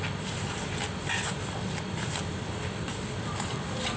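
Flour and egg being mixed by hand into pastel-skin dough in a plastic bowl: faint scraping and rubbing with a few light clicks of fingers against the bowl, the clearest about a second in, over a low steady hum.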